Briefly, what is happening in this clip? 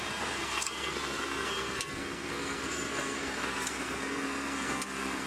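Tractor-drawn automatic turf harvester at work: the tractor's diesel engine running steadily under the continual rattling and knocking of the harvester's cutting, conveying and stacking mechanism.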